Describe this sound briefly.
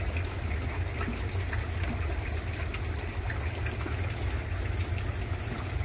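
Steady rain falling and dripping on leaves and the yard, full of tiny pattering ticks, over a low steady rumble.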